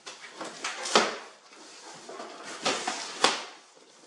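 A large cardboard shipping box being opened by hand: cardboard scraping and rustling as the top flaps are pulled open, with two sharp cracks, one about a second in and a louder one about three and a half seconds in.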